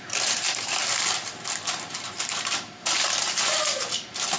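Aluminium foil crinkling and crackling as hands crimp it down around the rim of a baking dish, in a few bursts with brief pauses between.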